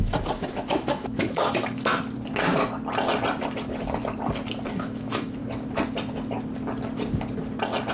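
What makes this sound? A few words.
body falling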